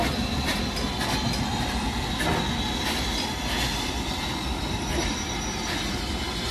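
British Railways Standard Class 4MT 2-6-4 tank steam locomotive at close range: a steady hiss with irregular knocks and clanks.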